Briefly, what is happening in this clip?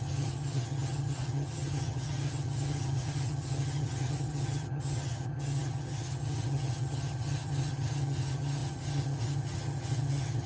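Airbrush spraying paint inside a hobby spray booth with the booth's fan running: a steady hiss over a constant low hum, broken by a few brief dropouts.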